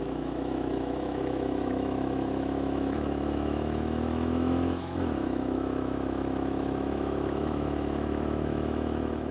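Motorcycle engine running under way, revs climbing over the first few seconds, then a brief drop about five seconds in as it shifts up a gear, followed by steady running that gets a little quieter near the end.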